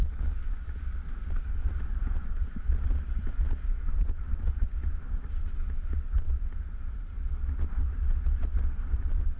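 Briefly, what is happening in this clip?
Wind buffeting the microphone of a camera mounted on a mountain bike's handlebars while it rides a rough dirt trail, with frequent clattering knocks from the bike and tyres jolting over bumps.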